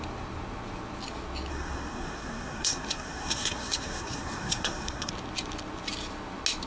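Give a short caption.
Irregular sharp clicks and snaps of hard plastic kit parts being trimmed from their sprue with side cutters and a craft knife, some in quick little clusters, over a faint steady hum.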